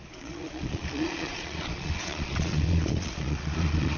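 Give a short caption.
Concrete mixer truck running steadily as fresh concrete pours down its chute, with workers' voices underneath.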